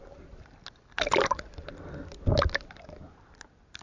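Water sloshing and gurgling, with two louder splashy bursts about a second and two and a half seconds in and scattered sharp clicks between them.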